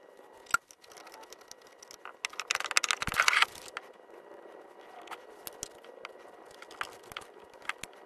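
Small metal parts clicking and clinking on a steel workbench as a rebuilt diesel injection pump and its fittings are handled, with a short, loud burst of crinkling and tearing from a white paper piece about two and a half seconds in.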